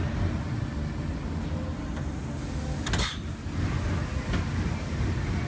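Steady low background rumble, with one brief sharp clatter a little over two and a half seconds in and a faint tick later as the sheet-metal frame is handled.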